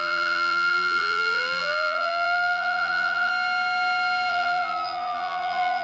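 Two 3D-printed mechanical sirens, each spun by a brushless motor whose speed is set by hand on a servo tester, sounding together as a steady two-note wail. About a second in, one siren's pitch glides up and then holds. Near the end the other's pitch sinks slowly and climbs back quickly.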